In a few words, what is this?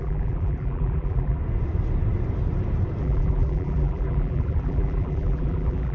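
car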